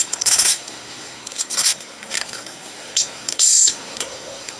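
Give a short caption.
Metal hand tools clinking and clanking against bolts and brackets as a car's upper engine mount is unbolted with a socket wrench and lifted out: scattered sharp clinks, some in quick runs of a few.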